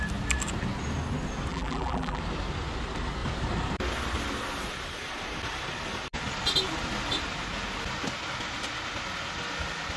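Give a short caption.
Street ambience of road traffic, a steady rumble and hiss of motor vehicles.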